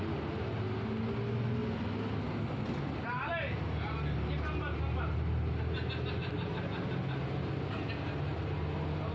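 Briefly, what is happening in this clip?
Minibus engine and road noise heard from inside the cabin while driving.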